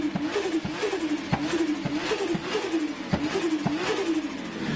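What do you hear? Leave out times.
Turbocharged car engine revs dropping away.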